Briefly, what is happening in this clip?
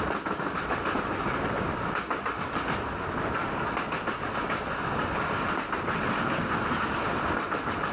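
Passenger coach of a regional train running at speed, heard from an open window: a steady rolling rumble and rush of noise with the wheels clicking irregularly over the rail joints.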